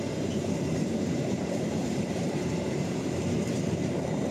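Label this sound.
freight train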